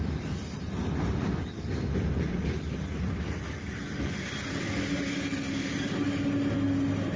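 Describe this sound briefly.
Freight train wagons passing close by.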